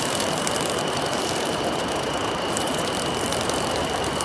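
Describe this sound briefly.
A steady hiss with a constant high-pitched whine, unchanging throughout; no distinct sound from the cats or the bug stands out.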